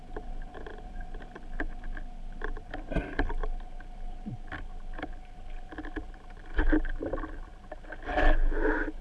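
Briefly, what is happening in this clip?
Muffled underwater sound heard through a camera on a speargun: a steady faint hum with scattered clicks and knocks.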